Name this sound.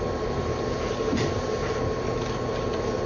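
room noise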